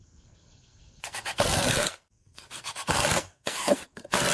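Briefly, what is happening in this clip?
Pneumatic nail gun shooting nails into wood.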